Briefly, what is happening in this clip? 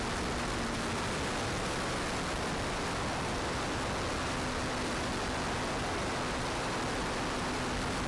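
Wind and propeller noise overloading the tiny microphone of a keychain camera riding on a flying RC model plane.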